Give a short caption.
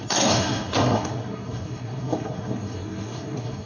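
Clunks and a rattling scrape from hands working loose parts inside a bare car door's metal shell.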